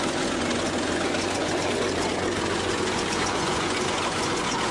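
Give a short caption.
Old crawler bulldozer under way: its engine running steadily with a low hum, and a constant fine clatter from the moving steel tracks.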